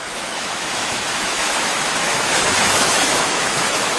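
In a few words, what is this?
water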